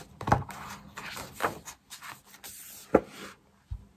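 Sheets of a scrapbooking paper pad being turned and handled, the paper rustling, with two knocks: one about half a second in and a louder one about three seconds in.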